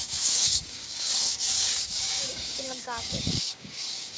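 A hand scrubbing the inside of an aluminium cooking pot with sand, giving a rough, hissing scrape in repeated strokes.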